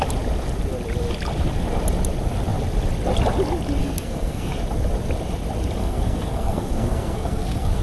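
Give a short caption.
Wind buffeting the microphone over choppy seawater, a dense low rumble with water sloshing.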